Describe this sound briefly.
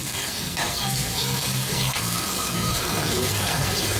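Thin-sliced meat sizzling as it fries, a steady hiss with a few short sharp knocks, over a low hum.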